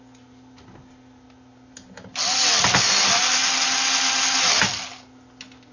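Cordless screwdriver driving a screw into the amplifier's sheet-metal bottom cover: a few small clicks as the bit seats, then about two and a half seconds of motor whine that dips in pitch briefly as the screw bites, runs steady, and winds down.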